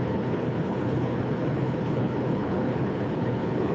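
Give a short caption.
Steady cabin noise of an MD-82 airliner in its climb-out after takeoff: a constant rush of air and jet engine, with a faint steady hum running through it from the two rear-mounted Pratt & Whitney JT8D turbofans.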